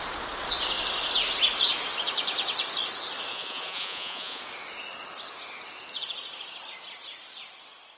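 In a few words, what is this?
bird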